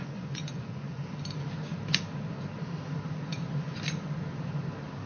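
Light clicks and taps from the steel jaws and head of a BlackMax gear puller being handled and fitted. There are about five short clicks, the sharpest about two seconds in, over a steady low hum.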